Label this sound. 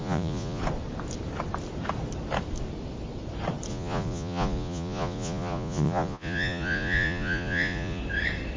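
birds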